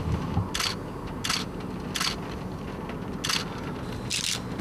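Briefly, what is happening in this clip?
Six short, sharp clicks at irregular intervals over a steady low rumble.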